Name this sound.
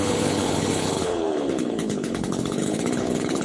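brush cutter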